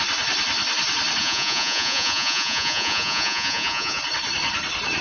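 Carbureted V8 race engine of a NASCAR-style race truck running, loud and steady, just after start-up.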